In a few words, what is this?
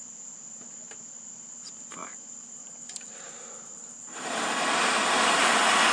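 blowing on coals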